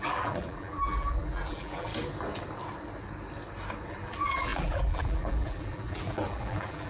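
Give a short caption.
Rice being stirred in a large steel pot of boiling water, with a few sharp knocks of the spoon against the pot over a low, steady background. A few short, faint squeaks are also heard.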